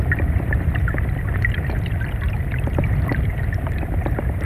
Utena, Lithuania, flooded river underwater
hydrophone in flooded river
Utenos apskritis, Lietuva, 13 March 2021